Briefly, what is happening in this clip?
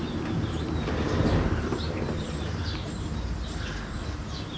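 Small birds chirping in short, scattered high calls over a steady low rumble of outdoor background noise.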